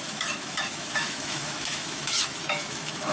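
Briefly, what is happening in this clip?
Metal spatula clacking and scraping on a large flat griddle (tawa) as scrambled egg is chopped and stirred, with many sharp irregular taps over a steady sizzle of frying egg.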